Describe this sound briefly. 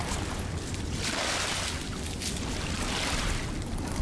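Wind buffeting the microphone outdoors: a low rumble.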